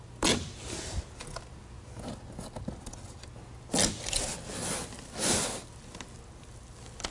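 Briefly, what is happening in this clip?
Hook-and-loop (Velcro) fastener pieces being handled while a BedRug truck bed liner's foam-backed sidewall is pressed into place: a handful of short sharp rips and snaps as protective backing tabs are peeled and the fastener grips.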